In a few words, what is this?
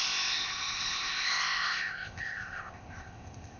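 balloon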